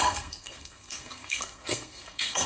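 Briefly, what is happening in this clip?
Ceramic plate clinking and scraping as rice and fish are eaten by hand, in scattered sharp clicks.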